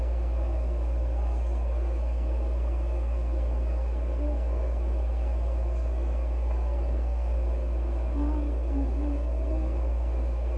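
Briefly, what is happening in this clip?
A steady low hum, unchanging in pitch and level, like an idling engine or a machine running.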